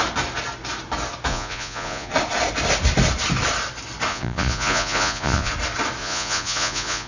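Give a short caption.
Paintbrush scrubbing paint onto a stretched canvas in many short, repeated strokes: a faint, soft rubbing.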